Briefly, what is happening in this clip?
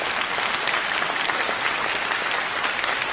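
Audience applause in a concert hall.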